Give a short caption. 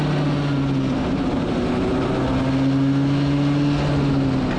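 Go-kart engine running at speed, its pitch repeatedly falling and climbing again as the kart slows for corners and accelerates out of them.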